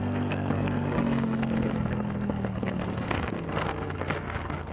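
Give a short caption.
2004 Suzuki SV650's V-twin engine through an aftermarket Delkevic exhaust, its note falling in steps as the bike slows.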